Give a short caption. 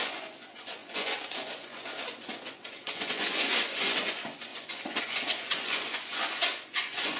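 Inflated latex 260 modelling balloons squeaking and rubbing against each other as they are twisted, wrapped and locked together by hand.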